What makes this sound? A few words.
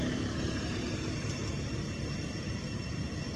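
engine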